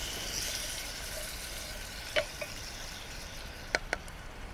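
Coconut milk being poured into hot spiced oil in a Trangia pan, sizzling steadily. A spoon knocks against the metal mug once about halfway and twice in quick succession near the end.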